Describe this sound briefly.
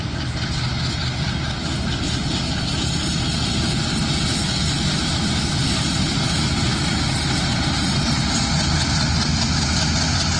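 Diesel-electric locomotive 6520 pulling a train away under power, its engine in a high throttle notch. The engine note is steady and grows louder as the locomotive comes closer.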